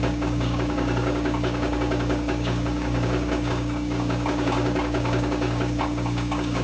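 A utensil stirring thick condensed milk and fruit dessert powder in a small glass bowl, with faint repeated scraping and light clicks against the glass, over a steady low hum.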